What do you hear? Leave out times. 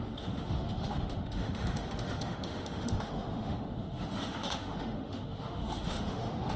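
Doppelmayr triple chairlift running: a steady mechanical rumble of the haul rope rolling over the tower sheaves, with a few sharp clicks.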